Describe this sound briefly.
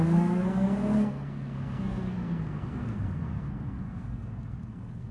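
Nissan 350Z's 3.5-litre V6 through a single-exit catback exhaust, heard from inside the cabin while the car accelerates.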